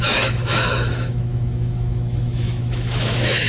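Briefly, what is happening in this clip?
A person breathing deeply.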